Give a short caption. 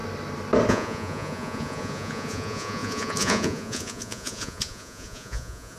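Microwave combination oven running with a steady hum.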